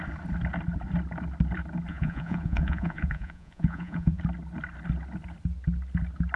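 Choppy sea water sloshing and slapping against a plastic fishing kayak's hull over a steady low rumble, with many small knocks and taps throughout.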